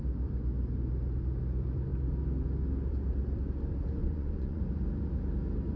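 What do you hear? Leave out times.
Toyota Land Cruiser FJ62's 4.0-litre inline-six engine and tyres on the road, heard from inside the cabin while driving. There is a steady engine drone with road rumble, and the engine note rises and falls a few times with speed.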